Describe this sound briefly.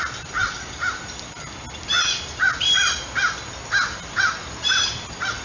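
Crows cawing, short harsh calls given in quick runs of several at a time with brief pauses, over a steady high-pitched drone.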